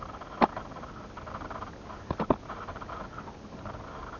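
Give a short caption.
Manual caulking gun pressing out silicone sealant along a wall joint.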